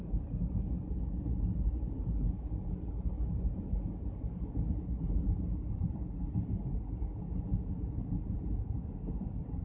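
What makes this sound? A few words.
car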